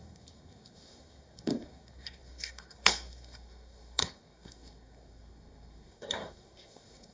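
Hard plastic action-camera mounting parts (quick-release base, locking screw and adhesive mount) clicking and knocking together as they are handled and fitted. About six sharp clicks, the loudest about three seconds in.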